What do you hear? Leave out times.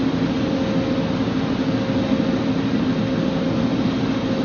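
Doosan Puma 480 XLM CNC lathe running idle with its chuck stopped.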